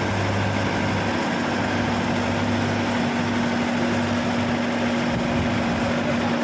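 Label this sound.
combine harvester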